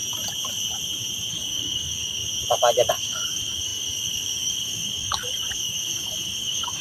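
Steady, high-pitched chorus of insects droning without a break, with a brief voice about two and a half seconds in.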